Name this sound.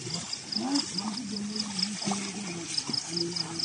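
chirping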